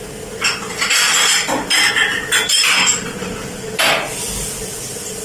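Kitchen utensil clattering and scraping against a frying pan and dish: a run of clinks and scrapes starting about half a second in, then a single sharp clink near the middle.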